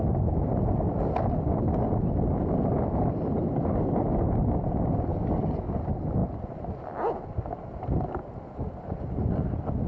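Wind buffeting the camera's microphone, a loud uneven rumble, with a few sharp clicks and knocks from handling a zippered bag and a hard plastic case.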